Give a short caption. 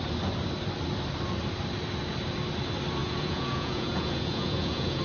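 Aceretech ACS cascade plastic-film pelletizing line running, a steady loud machine noise as film is fed in and processed.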